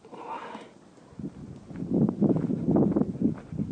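Footsteps on dry dirt and leaves, an irregular run of thuds that grows louder in the second half, with a knock and a short rustle near the start.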